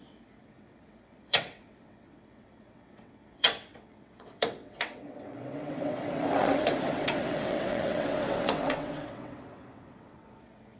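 Kitchen range hood exhaust fan switched on and run for a few seconds, a steady whirring hum that builds up, holds, then winds down when it is switched off. Sharp clicks of the hood's push-button controls come before and during the run.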